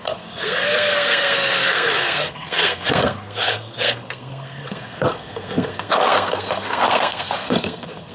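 Cordless drill running for about two seconds, boring into a plywood board, its pitch dropping as it stops. After it come a series of sharp knocks and short clattering bursts, louder than the drill, as the drill and board are handled.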